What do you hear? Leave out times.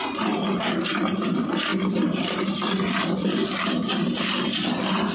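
Cow being hand-milked into a steel pail: milk squirting from the teats in quick, rhythmic strokes.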